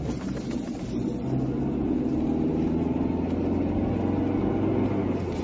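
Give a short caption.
Car engine and road noise heard from inside the cabin while driving.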